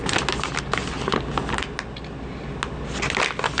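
Crinkling of a NatureBox plastic snack pouch being handled, pressed along its top edge and turned over. It comes as a string of short, sharp crackles through the first couple of seconds and again shortly before the end.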